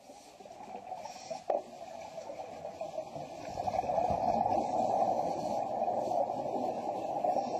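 Steady, muffled underwater noise heard through an underwater camera, with one sharp click about one and a half seconds in.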